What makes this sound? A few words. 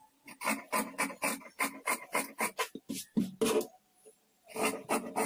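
scissors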